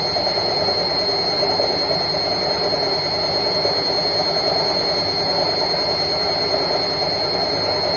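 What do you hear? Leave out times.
Indesit front-loading washing machine on its spin cycle, the drum spinning at a steady speed with a thin, steady high-pitched whine over the running noise.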